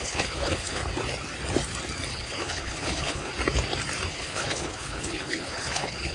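Young macaque eating a ripe mango, with irregular wet clicks, smacks and squishes of chewing and biting into the fruit. A faint steady high tone runs underneath.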